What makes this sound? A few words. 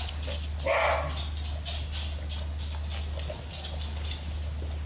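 puppy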